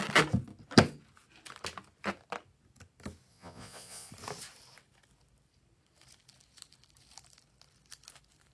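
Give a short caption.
Hands rubbing and squeezing a water-filled rubber balloon, a scratchy rubbing sound in two long stretches, with a few sharp clicks and quieter handling later.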